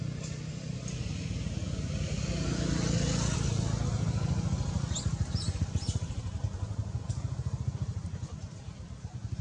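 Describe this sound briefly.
Motor traffic: a steady low engine rumble.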